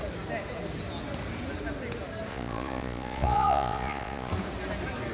Rome, Trastevere district, San Cosimato square - soccer leisure time
a few teenagers kicking a soccer ball, which slams against metal vegetable stalls. two guys behind me talking about another guy doing bmx tricks on the square. many people relaxing and talking on the square.
Rome, Italy, 31 August 2014, ~17:00